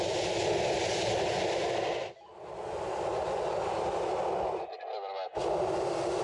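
Hot air balloon's propane burner firing in long blasts: a loud, even rush of flame that cuts off briefly about two seconds in, stops again for a moment about four and a half seconds in, then fires once more.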